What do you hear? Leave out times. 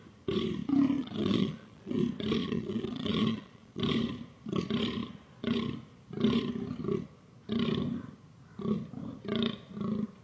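Fallow deer buck giving its rutting groan.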